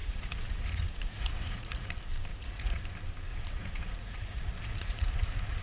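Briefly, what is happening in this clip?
Bicycle tyres rolling over a snow-covered road with a crackly hiss, over a constant low rumble of wind on the microphone.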